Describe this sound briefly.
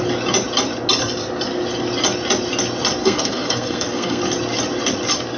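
Wire whisk stirring béchamel sauce in a stainless steel saucepan.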